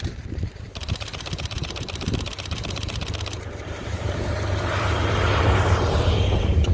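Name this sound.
snowplough train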